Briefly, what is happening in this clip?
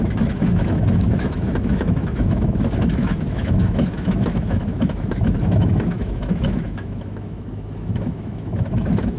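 Inside an SUV's cabin crawling along a rough dirt trail: a steady low engine hum, with irregular bumps, knocks and rattles from the body and tyres over ruts and rocks.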